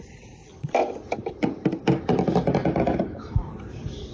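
A burst of quick clicks and taps, starting about a second in and dying away a little after three seconds, followed by a single low thump.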